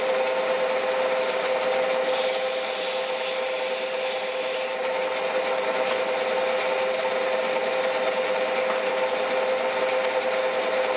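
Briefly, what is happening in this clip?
Metal-turning lathe running steadily with its workpiece spinning, a constant hum from the motor and spindle drive.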